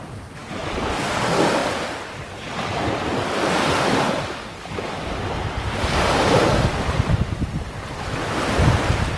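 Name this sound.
sea waves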